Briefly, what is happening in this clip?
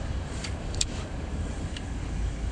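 Steady rumble of city traffic.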